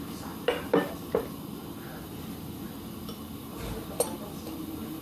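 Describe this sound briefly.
Ceramic bowls and dishes being set down and moved on a tray.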